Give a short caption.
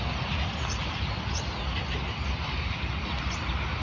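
Small birds chirping again and again in short, quick, falling notes over a steady low rumble of outdoor background noise.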